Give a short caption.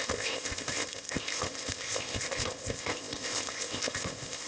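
Silicone spatula stirring sticky yeast dough in a glass mixing bowl.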